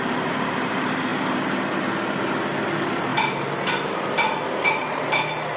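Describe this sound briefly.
TUPO automatic wall-plastering machine running as its trowel carriage climbs the mast, applying mortar to the wall: a loud, steady motor drone with mechanical rattle.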